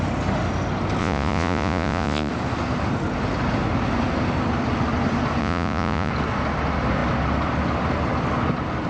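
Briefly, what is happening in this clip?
Komatsu crawler bulldozer's diesel engine running steadily under load as it pushes a pile of dirt.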